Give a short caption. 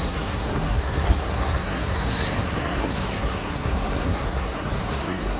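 Steady high-pitched chorus of summer insects, with an uneven low rumble of wind on the microphone underneath.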